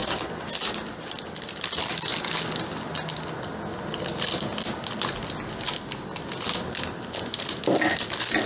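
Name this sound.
plastic bag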